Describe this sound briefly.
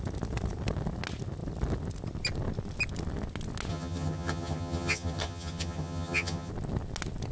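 Mouse squeaking in short high chirps, in two quick bouts.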